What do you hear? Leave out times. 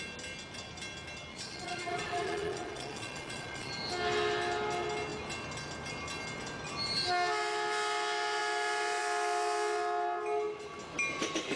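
Locomotive air horn of a commuter train sounding a multi-note chord: two short blasts.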